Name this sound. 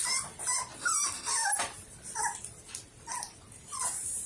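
puppy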